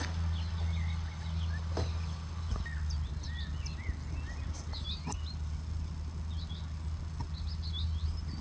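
Distant tractor engine running with a low steady drone, while small birds chirp in quick high notes that grow busier in the second half. A single sharp click comes about five and a half seconds in.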